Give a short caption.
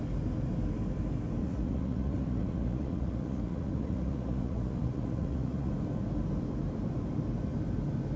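Steady cabin noise of a Boeing 737 climbing after takeoff: a low, even roar of jet engines and airflow heard through the cabin, with a few faint steady tones above it.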